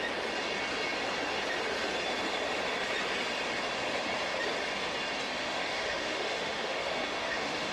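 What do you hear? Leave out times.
Freight train cars rolling past on jointed rail, a steady rolling clatter of steel wheels with faint, steady high-pitched tones over it.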